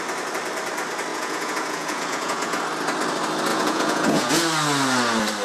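A KTM 85 SX's small two-stroke single-cylinder engine running at a fast idle. About four seconds in it is blipped once and the revs slide slowly back down.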